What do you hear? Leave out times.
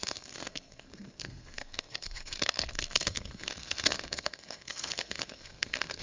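Topps Chrome trading card pack wrapper crinkling as it is handled and torn open, a dense run of sharp crackles.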